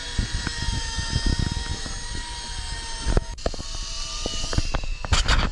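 A steady motor whine at several pitches over wind rumbling on the microphone. After a cut a little before halfway, one tone rises. Near the end come a few sharp noisy splashes as the camera meets the water.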